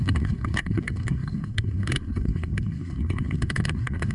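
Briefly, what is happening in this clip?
A car driving slowly along a rough dirt track, heard from inside the cabin: a steady low rumble of the engine and tyres.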